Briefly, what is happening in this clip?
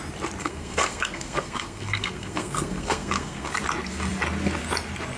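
Close-miked eating.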